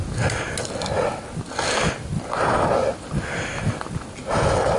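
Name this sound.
breathing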